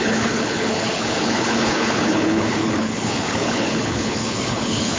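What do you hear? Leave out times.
Intermodal freight train's container well cars and trailer cars rolling past close by: a steady, loud rumble and rattle of steel wheels on rail, with brief high-pitched wheel squeals now and then.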